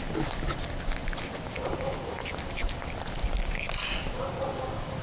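A cat eating small pieces of fish off a tray: irregular clicks of chewing and crunching, with a brief wet lick or sniff about three and a half seconds in.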